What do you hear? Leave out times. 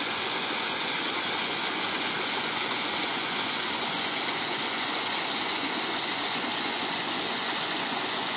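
Small waterfall spilling over a stone wall onto rocks: a steady rush of falling, splashing water.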